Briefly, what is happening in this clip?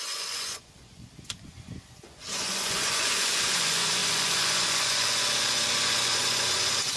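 Cordless drill drilling out a rivet that holds a washing machine motor's housing together.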